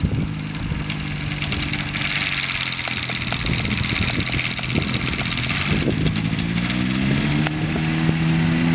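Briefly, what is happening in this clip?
Ultralight trike's engine running as the trike rolls over rough ground.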